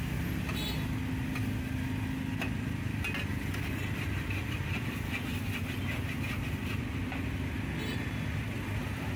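Motorbike engines running close by as they pass, a steady low rumble with a hum, while a metal spatula scrapes and clinks on a large steel frying pan a few times over a light sizzle of frying noodles.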